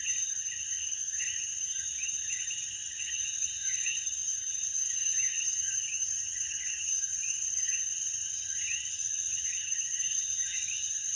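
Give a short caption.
Chorus of insects: a steady, high shrill trill.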